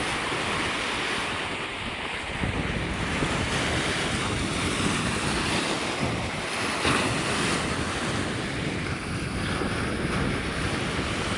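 Small Baltic Sea waves breaking and washing up a sandy shore in a steady surf, with wind buffeting the microphone.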